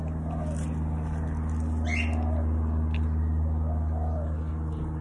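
A dove or pigeon cooing several times, with a brief higher chirp from a small bird about two seconds in, over a steady low hum.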